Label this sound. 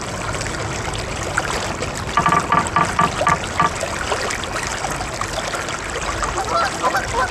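animal calls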